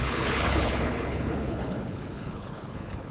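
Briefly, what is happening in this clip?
Boda boda motorcycle engine running under way in street traffic, with road noise.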